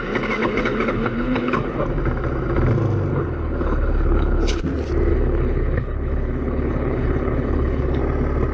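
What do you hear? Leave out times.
Off-road motorcycle engine running as the bike rides a rutted dirt track, its revs rising and falling.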